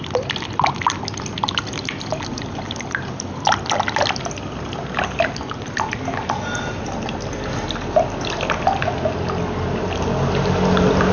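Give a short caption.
Water dripping and trickling in a small tabletop fountain, with many irregular drips falling into its basin.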